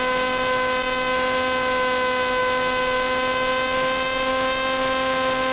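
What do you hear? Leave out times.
Radio-controlled plane's motor and propeller whining steadily.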